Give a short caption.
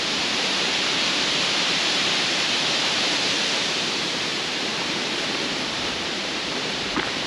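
Wind rustling through the leaves of trees: a steady rushing hiss that swells and eases in two slow gusts.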